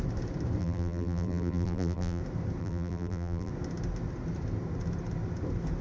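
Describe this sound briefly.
Car driving across a bridge roadway: a steady low rumble of tyre and road noise.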